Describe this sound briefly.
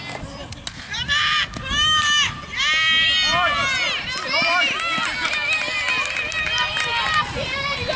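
Several people's voices shouting and calling out at outdoor softball games, high-pitched and overlapping, with no clear words. The background changes abruptly several times.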